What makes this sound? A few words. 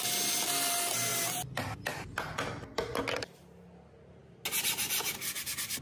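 drill and sanding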